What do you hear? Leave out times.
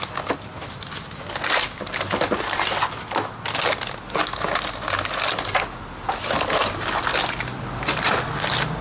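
Plastic bags and paper wrapping crinkling and rustling as parts are lifted out of a cardboard box, with sharp clicks and light metallic clinks of belt-drive primary parts.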